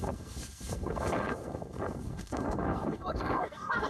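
Wind buffeting a phone's microphone during a run through a snowy blizzard, heavy and uneven, with loud wordless vocal noise from the runners over it.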